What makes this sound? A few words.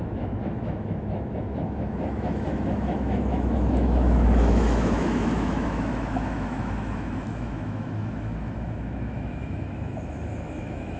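steam train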